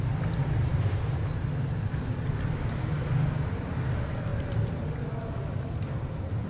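Steady low rumbling roar, as of a large gas burner firing under a cooking pot, with a few faint ticks in the second half.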